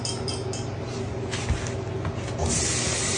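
A few light clicks of sponge gourd pieces being stirred by hand in a stainless steel bowl, then a steady hiss starting about two-thirds of the way in.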